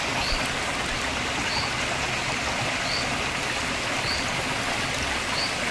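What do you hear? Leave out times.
Shallow creek trickling over rocks, a steady water sound.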